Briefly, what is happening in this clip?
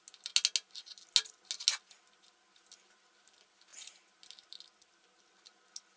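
Irregular light clicks and metallic taps as the small parts of an opened laptop hard drive are handled: the platters, spacer ring and casing knocking against each other.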